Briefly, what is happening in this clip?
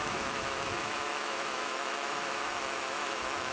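Small petrol engine of lawn-care equipment running continuously, its pitch wavering up and down.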